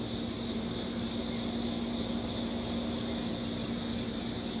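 Steady outdoor background noise: a constant low hum over a soft hiss, unchanging throughout, with a few faint high chirps.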